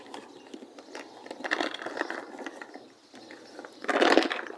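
A plastic cat-food bag crinkling and rustling as it is handled and opened, with scattered small clicks and a louder rustle about four seconds in.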